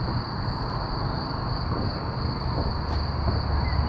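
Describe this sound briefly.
Countryside ambience fading in.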